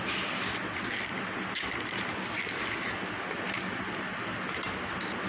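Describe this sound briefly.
Handling noise from a small handmade toy tractor model turned over in the hand: a few light clicks and knocks of its metal and plastic parts with some rustling.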